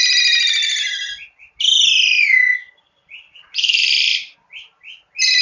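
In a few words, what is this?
starling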